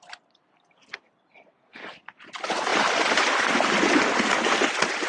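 Wels catfish striking at the surface: after a few faint clicks, a loud churning splash of thrashing water starts about halfway through and keeps going, with sharp slaps in it.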